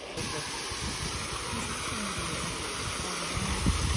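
Steady rush of water from a small waterfall falling down a rock face into a pool. The sound comes in abruptly about half a second in, replacing the quieter trickle of a shallow stream.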